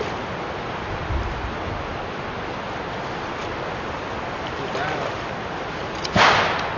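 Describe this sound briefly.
Steady rush of river water running over a riffle.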